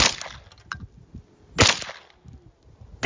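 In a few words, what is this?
rifle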